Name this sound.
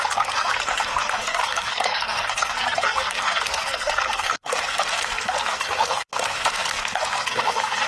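water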